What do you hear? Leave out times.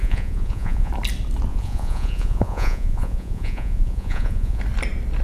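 Close-miked chewing of a breakfast burrito.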